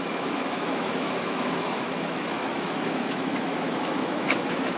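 Steady outdoor background hiss, with a single sharp click about four and a half seconds in.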